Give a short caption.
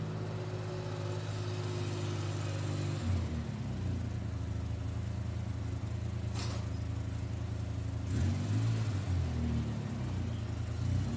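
Polaris Sportsman 600 ATV engine running while plowing snow, its pitch stepping up and down several times as the throttle changes.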